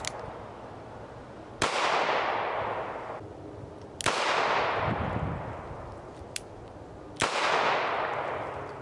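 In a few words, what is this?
revolver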